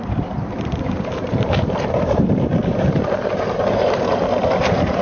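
Skateboard wheels rolling over asphalt: a steady rumble that grows louder about one and a half seconds in, with a couple of sharp clicks.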